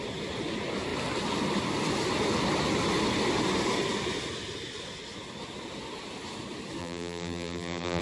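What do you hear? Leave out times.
Sea surf breaking against rocks, the broken water pouring back down off them.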